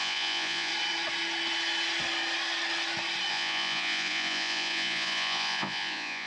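Makita cordless handheld vacuum cleaner running steadily with a constant motor whine over the rush of air. About five seconds in, a click is heard and the motor spins down, its whine falling and fading.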